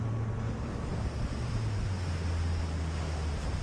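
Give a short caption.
Boat motor running at speed, with the hull's spray and rushing water loud over a steady low engine hum.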